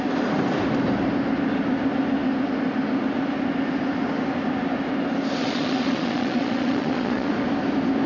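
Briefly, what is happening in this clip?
Metro train pulling out of the station: a steady hum.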